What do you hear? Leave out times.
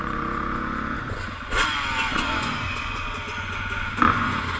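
Dirt bike engine running and revving as it is ridden, the pitch rising and falling with the throttle.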